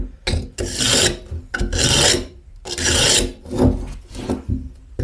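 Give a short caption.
A steel kitchen knife blade drawn again and again through a homemade V-sharpener made of two small abrasive grinder-disc pieces bolted to a wooden block. Each pull is a short rasping scrape.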